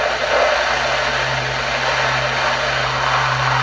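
Tenor saxophone blown with a very loose embouchure and almost no pressure on the reed: mostly a rush of breath through the horn, with a faint low D note growing in under the air about a second in and then held steady. Way more air than note.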